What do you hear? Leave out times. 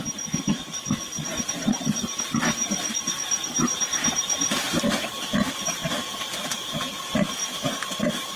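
Sow grunting in short, repeated grunts while her newborn piglets suckle.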